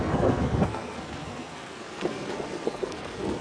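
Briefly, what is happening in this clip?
Thunderstorm.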